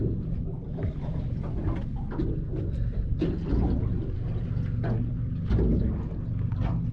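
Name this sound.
boat engine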